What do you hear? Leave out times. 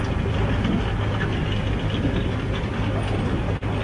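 Grimme SE 75-55 single-row potato harvester at work, lifting potatoes: a steady mechanical rumble over a constant low hum, with scattered light clatter.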